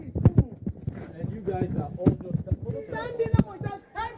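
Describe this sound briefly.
Several people talking and shouting over one another in a heated argument, with sharp knocks and thumps mixed in.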